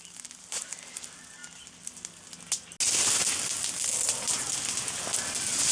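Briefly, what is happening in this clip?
Pile of dry leaves burning after being lit with a lighter.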